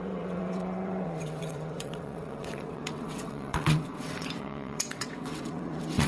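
Small metal clicks and knocks of a Saito FA-82 model engine and tools being handled on a workbench mat. The sharpest knock comes about four seconds in as the engine is set down, and another comes near the end, over a steady low hum.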